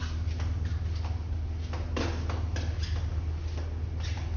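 Footsteps walking at an even pace, about two steps a second, over a steady low hum.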